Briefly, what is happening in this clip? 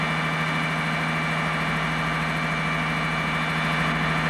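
Fire engine's motor running steadily, a constant drone.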